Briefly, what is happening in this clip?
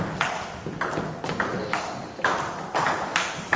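Table tennis ball clicking off the bats and the table in a rally: a quick, irregular string of sharp ticks, echoing slightly in a sports hall.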